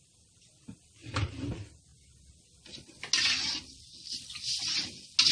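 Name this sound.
spatula and wok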